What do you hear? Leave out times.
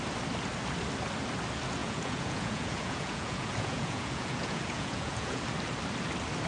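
Highland river water flowing steadily over rocks, a continuous even rush.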